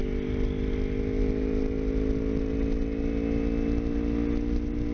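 Kawasaki Ninja 250's parallel-twin engine running at a steady cruise on the road, its note easing slightly lower, with wind rumble on the helmet-mounted microphone.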